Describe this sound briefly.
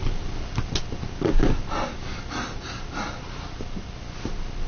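A man's short, forceful sniffs and breaths during a seizure.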